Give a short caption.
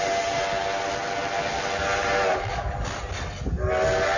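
Steam locomotive's whistle blown in two long blasts, each a chord of several tones over a hiss.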